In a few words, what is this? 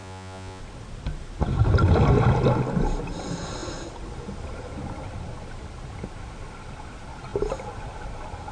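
scuba bubbles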